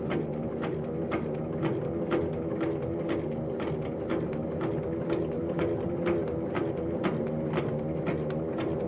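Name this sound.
machine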